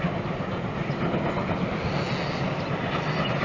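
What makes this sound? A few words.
steam locomotive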